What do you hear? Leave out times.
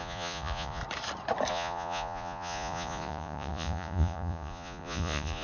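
Paper pouch of a Jell-O gelatin packet crinkling and rustling as it is torn open and emptied.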